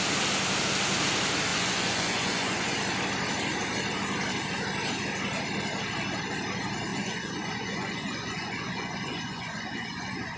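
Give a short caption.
Heavy rain pouring onto a corrugated metal roof and the wet ground, a dense steady hiss.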